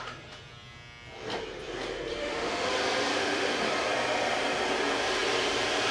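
Hand-held hair dryer blowing steadily, growing much louder about one and a half to two and a half seconds in, after a quieter hum with a few handling knocks.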